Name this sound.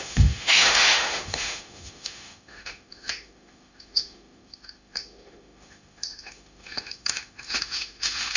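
wind-up toy car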